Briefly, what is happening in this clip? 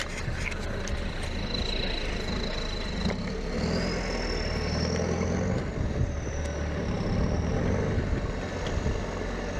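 Land Rover Defender 90's engine pulling at low speed up a rocky track, revs rising and falling as it crawls, with tyres crunching over loose stone.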